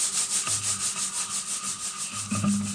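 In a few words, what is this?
blower fan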